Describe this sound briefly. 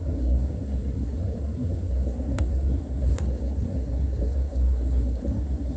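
Steady low rumble of a KTX high-speed train running, heard inside the passenger cabin, with a few faint clicks.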